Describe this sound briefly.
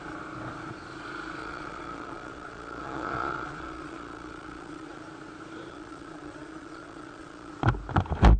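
Motorcycle engines idling in a line of stopped bikes, their steady hum swelling a few times.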